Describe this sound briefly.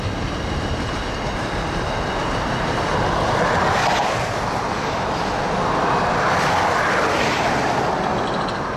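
Container wagons of a long freight train rolling past.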